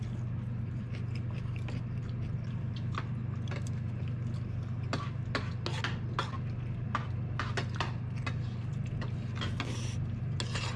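Eating sounds: chewing, with chopsticks and a spoon clicking against dishes in short, irregular taps, over a steady low hum.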